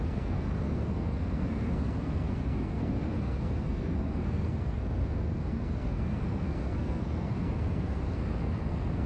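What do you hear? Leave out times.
Cessna 172 in flight: the steady drone of its engine and propeller mixed with wind rushing over a wing-mounted camera.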